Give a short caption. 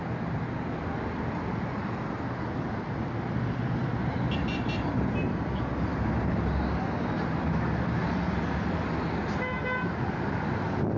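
Traffic on a busy road: a steady wash of passing cars.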